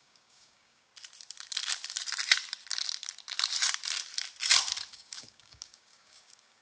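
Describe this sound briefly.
Foil trading-card packs being torn open and crinkled by hand, one after another.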